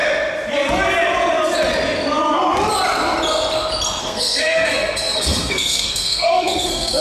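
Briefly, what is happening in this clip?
A basketball being dribbled and bouncing on the hardwood floor of a gymnasium during a game.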